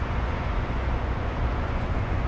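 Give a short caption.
Train of auto rack cars rolling past: a steady, unbroken rumble of wheels on rail with a low hum underneath.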